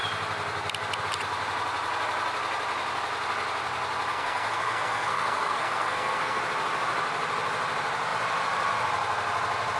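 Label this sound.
motorcycle engine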